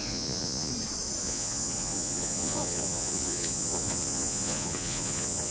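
Steady, high-pitched chorus of insects buzzing.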